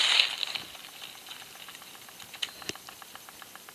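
Rustling in dry vegetation, loudest in the first second, then faint scattered ticks and patter: a small animal moving in the undergrowth, which the investigator thinks is a rabbit.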